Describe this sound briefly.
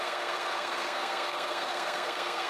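Metal lathe running steadily with a constant motor and gearbox hum as it machines a small threaded fitting.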